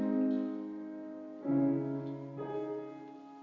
Nida, Lithuania - Lutheran Church Interior
Recordist: Anita Černá
Description: Interior of the brick Lutheran Church. Piano playing and people inside the church. Recorded with ZOOM H2N Handy Recorder.